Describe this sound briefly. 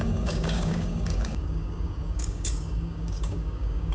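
A metal spoon clinking and knocking against a small saucepan as ravioli are dropped in and stirred in water on a gas stove. Scattered single clinks over a steady low hum.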